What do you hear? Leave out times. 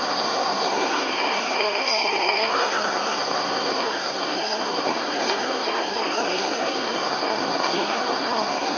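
Outdoor ambience dominated by a steady insect chorus, high continuous trilling over a wash of background noise.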